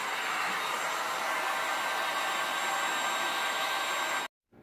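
Heat gun blowing steadily, a loud even hiss with a faint whine in it. It cuts off abruptly about four and a half seconds in, leaving a much quieter steady background.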